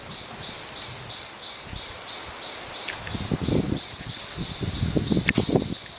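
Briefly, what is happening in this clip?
Insects buzzing steadily in the forest.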